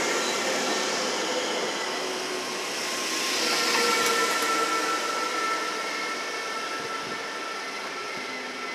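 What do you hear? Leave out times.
An NS Sprinter (SGMm) electric multiple unit rolls slowly into the platform, arriving and coming to a stop.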